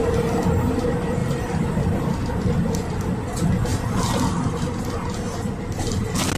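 Cabin noise inside a moving GAZelle Next minibus with a Cummins 2.8 engine: a steady low engine and road rumble. Near the end comes a short, louder jolt.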